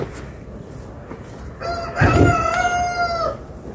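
A rooster crowing once, about two seconds in: a single drawn-out crow lasting under two seconds.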